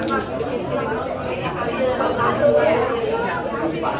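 Indistinct chatter of many people talking at once in a crowded small eatery, with no single voice standing out.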